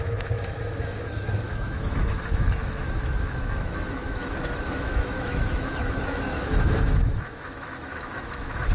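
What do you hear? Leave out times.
Bachmann large-scale model rail truck's small electric motor and gearing whining steadily as it runs along garden railway track, heard from right on the vehicle. Sharp clicks come now and then from the wheels crossing rail joints and track, over a low rumble.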